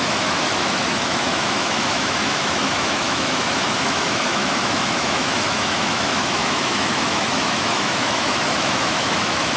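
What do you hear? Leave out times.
Small stepped waterfall pouring over rock ledges into a pool: a steady, unbroken rush of falling water.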